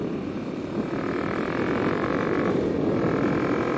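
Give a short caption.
Kawasaki KLX300's single-cylinder four-stroke engine running through a Delkevic carbon slip-on exhaust, heard from the rider's helmet mic. It gets steadily louder as the bike picks up speed.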